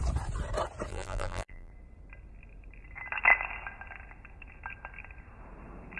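Wind buffeting the microphone outdoors, cut off abruptly a little under two seconds in. Then quiet room tone with light taps and clinks of a dangling string toy being batted by a cat, one sharper clink about three and a half seconds in.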